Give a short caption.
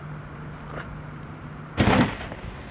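Several knocks and thuds over a steady hiss of rain.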